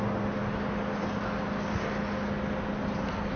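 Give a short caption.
Wind buffeting the microphone at a steady level, over a low steady hum.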